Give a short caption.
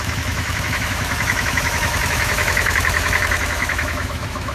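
Vintage tractor engines running as a line of old tractors drives past one after another; the sound swells as each tractor comes close.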